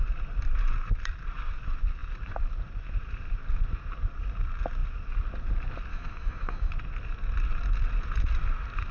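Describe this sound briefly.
Mountain bike rattling down a dirt trail: a steady rumble of tyres and wind on the microphone, broken by several sharp knocks as the bike hits bumps.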